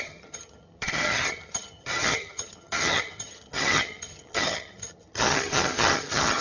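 Hammer blows on a steel socket being driven onto a rust-shrunk exhaust-manifold nut: a string of sharp metallic strikes, each with a ring, about one a second and coming quicker near the end.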